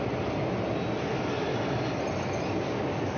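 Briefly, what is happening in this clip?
MTR Island Line M-Train, a Metro-Cammell electric multiple unit, running along the line with a steady, even rumble of wheels and running gear.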